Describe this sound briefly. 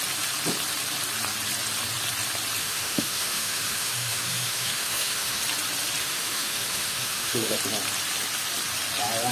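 Pork belly frying in an aluminium wok: a steady sizzle throughout, with a few light clicks.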